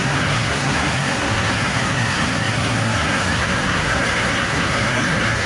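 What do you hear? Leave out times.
Large sawmill band saw running steadily while it cuts lengthwise through a log, slicing off a slab, over a low machine hum.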